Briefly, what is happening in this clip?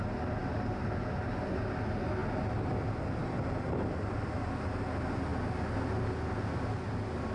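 Steady low machinery drone from a large car ferry's funnel casing, the ship's engine exhaust and ventilation running together, with several held tones over a deep rumble.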